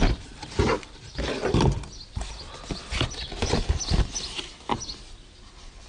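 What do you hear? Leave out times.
Cardboard box being handled and opened: irregular hollow taps and knocks with papery rustling between them.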